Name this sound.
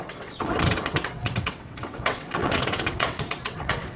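motorcycle kick-starter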